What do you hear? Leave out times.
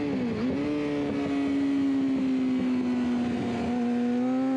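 600cc sport motorcycle engine running hard at high revs on a race track, its pitch sinking and climbing again and again as the throttle and gears change.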